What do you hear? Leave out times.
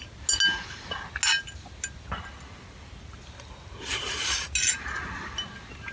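A metal fork clinking and scraping against a small Lodge 6.5-inch cast iron skillet.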